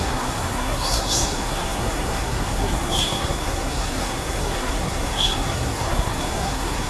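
A few short, high bird chirps, scattered several seconds apart, over a steady low background hum.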